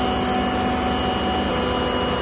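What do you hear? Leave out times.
Bitzer OSNA-7471-K ammonia screw compressor and its drive motor running: a steady, loud machine drone with several steady whining tones.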